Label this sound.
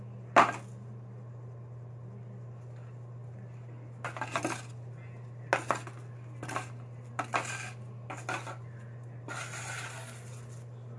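handling objects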